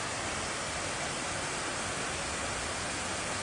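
Waterfall cascading down rock ledges: a steady, even rush of falling water.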